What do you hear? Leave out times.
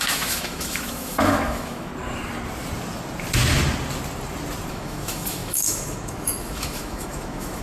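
Wooden doors being shut.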